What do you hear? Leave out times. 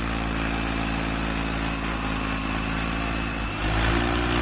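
Engine idling steadily with a low, even note.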